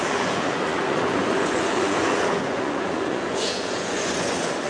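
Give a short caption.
TTC streetcar running along its street track, heard from inside the car: a steady motor hum over the rumble of the wheels on the rails.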